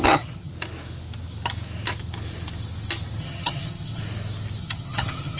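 Irregular light metallic clicks and taps from a wrench and a small-engine carburetor being handled as the float bowl nut is loosened and the bowl worked off, over a steady low hum. A sharper metallic clink rings out near the end.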